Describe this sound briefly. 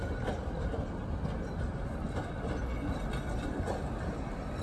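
Articulated city tram rolling along street rails, a steady rumble among car traffic.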